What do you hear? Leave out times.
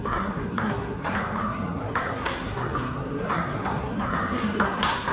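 Table tennis rally.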